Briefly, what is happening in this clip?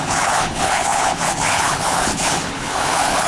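A hand-held eraser rubbing chalk off a chalkboard in quick back-and-forth strokes.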